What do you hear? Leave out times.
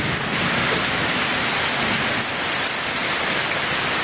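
Heavy rain pouring down steadily on concrete and a road.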